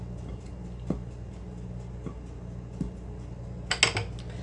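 Light taps and clicks of a silicone spatula and a glass mixing bowl of chocolate cake batter: a few faint taps, then a quick cluster of sharper clicks about four seconds in, over a steady low hum.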